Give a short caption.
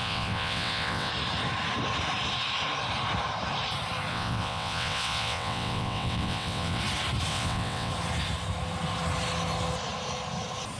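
Business jet's engines running as it rolls along the runway: steady jet noise with a faint whine.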